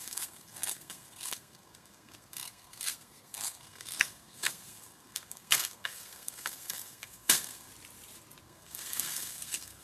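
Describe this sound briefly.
Dry bamboo leaves and sticks crunching and snapping as they are trodden on and handled. The sound is a string of sharp cracks with a few louder snaps and short bursts of rustling crackle.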